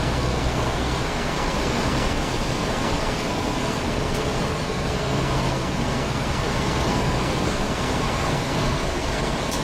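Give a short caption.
Inside a New Flyer Xcelsior XD40 city bus on the move: a steady drone from its rear-mounted Cummins ISL9 diesel, mixed with road and ventilation noise.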